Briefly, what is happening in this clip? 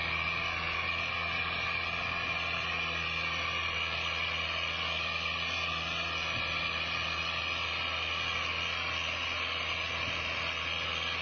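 A 4x4's engine running steadily while driving over sand, heard from inside the cab with a steady rushing noise over it.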